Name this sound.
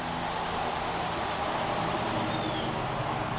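engine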